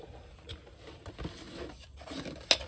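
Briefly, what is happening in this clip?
Cardboard box of press-on nails being opened by hand: the card sleeve sliding off and the inner flaps being lifted, with light scraping and rustling and a few sharp clicks.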